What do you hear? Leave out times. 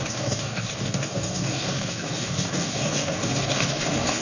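Water pouring steadily from a plastic jug through the inlet into the plastic water tank of a 47-litre tower air cooler.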